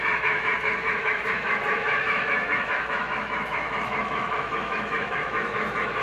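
O gauge model freight train rolling across a trestle: the steady clatter and rumble of metal wheels on the track as a string of boxcars and reefers passes behind a steam locomotive.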